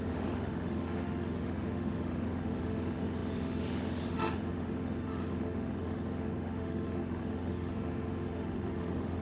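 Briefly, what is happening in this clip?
Steady drone of a moving vehicle.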